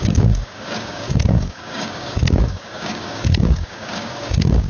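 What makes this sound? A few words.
packaging machine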